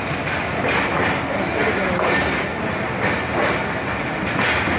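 Railway passenger coach rolling slowly, its wheels clacking over rail joints at irregular intervals over a steady rumble. A short squeak comes about two seconds in.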